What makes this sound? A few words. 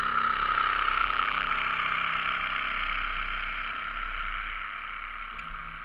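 boat motor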